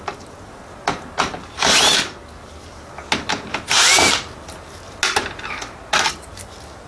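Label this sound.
cordless drill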